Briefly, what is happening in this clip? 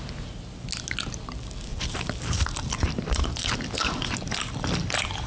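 Close-up eating of pan-toasted garlic butter bread.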